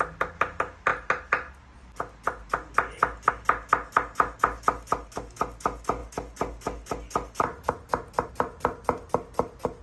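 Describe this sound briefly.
Kitchen knife chopping peeled onions on a wooden cutting board: quick, even strokes of the blade through the onion onto the wood, with a few short pauses.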